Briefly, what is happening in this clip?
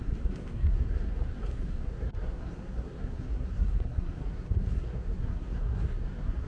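Wind noise on an outdoor microphone: a gusty low rumble that rises and falls in loudness.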